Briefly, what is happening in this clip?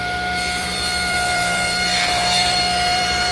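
Table saw running and ripping a glued-up maple and walnut panel into strips: a steady motor hum and blade whine with the noise of the cut.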